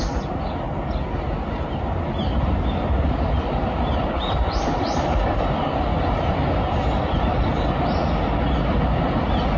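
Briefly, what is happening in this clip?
Small birds chirping several times over a steady low rumble that slowly grows louder: a distant container freight train hauled by an EF210 electric locomotive running along the shoreline track.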